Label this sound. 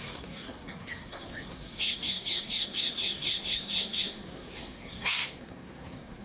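parakeet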